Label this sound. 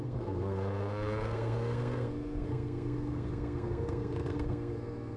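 car engine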